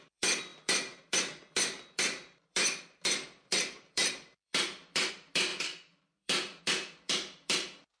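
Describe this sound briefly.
Hand hammer striking a curved steel armour plate over a steel stake, each blow a sharp metallic clang with a short ring.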